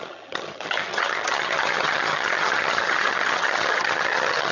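Audience applauding: many hands clapping, starting about half a second in and going on steadily.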